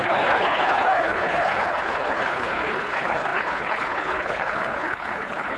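Audience applauding, with a few voices calling out in the first second or two. The applause eases slightly toward the end.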